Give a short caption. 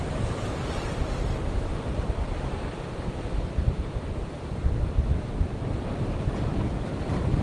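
Ocean surf breaking over black lava rock.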